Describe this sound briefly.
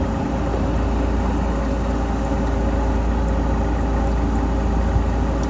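A fishing boat's engine running steadily: an even low hum with a few steady tones and no change in speed.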